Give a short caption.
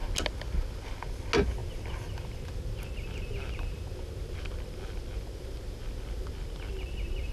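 Fishing gear being handled in a kayak.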